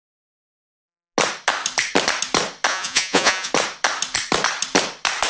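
Sharp, clap-like percussive hits in a quick, uneven rhythm, about five a second, starting about a second in.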